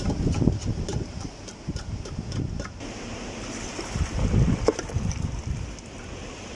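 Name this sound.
ladle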